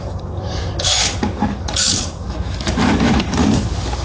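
A 3/8-inch socket ratchet on an extension clicking in a few short bursts on its back-strokes, working the mower engine's oil drain plug loose.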